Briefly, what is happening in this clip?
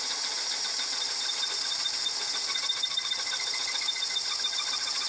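Electric drill running steadily with a 13/32-inch bit, drilling out a steel door-hinge pin clamped in a vise. It gives a continuous high-pitched whine.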